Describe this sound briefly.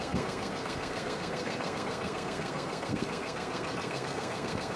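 Strong blizzard wind blowing with a steady rushing noise, broken by a few soft low thumps from gusts.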